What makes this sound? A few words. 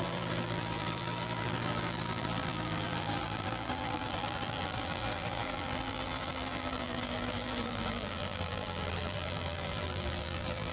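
truck engine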